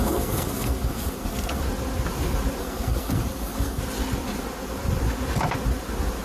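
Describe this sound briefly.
Honeybees buzzing steadily around an open hive, with several sharp knocks and clicks as wooden hive frames and boxes are handled.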